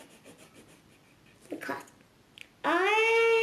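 A child's wordless vocal sound: mostly quiet at first with a short sound about one and a half seconds in, then a long, loud sung note near the end that rises in pitch and holds.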